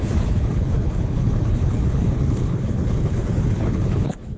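Wind buffeting the microphone on a small open boat at sea, a steady heavy rumble with water and hull noise beneath, dropping away sharply about four seconds in.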